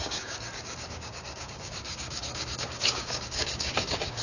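Sandpaper rubbed back and forth by hand over dried body filler along the edge of a plastic car bumper: a quick, even rasping at about six strokes a second, with a few harder strokes near the end.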